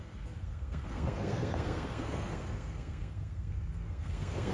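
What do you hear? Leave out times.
Small waves washing onto a sandy beach.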